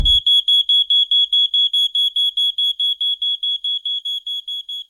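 Smoke alarm sounding rapid high-pitched beeps, about five a second, slowly fading away. A low rumble cuts off just after the start.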